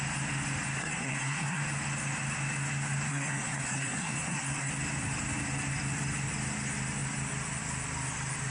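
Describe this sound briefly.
A motor running steadily at idle, giving a low hum with a fast, even pulse that swells and eases slightly in loudness, under a thin steady high whine.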